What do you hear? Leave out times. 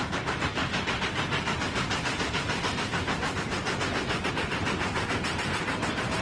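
Steam train running.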